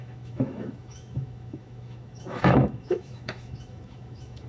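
A wooden scroll frame holding cross-stitch fabric being handled, making a few light knocks and rustles and one loud sharp knock just under two and a half seconds in, over a steady low hum.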